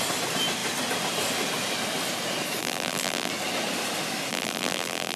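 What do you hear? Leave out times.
Florida East Coast Railway intermodal freight train's cars rolling past at speed, a steady loud rumble and clatter of steel wheels on the rails.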